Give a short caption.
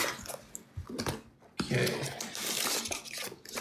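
Paper packaging rustling and crinkling in the hands: a torn kraft-paper mailer being handled and glossy printed flyers slid out of it, with a few light taps and clicks in between.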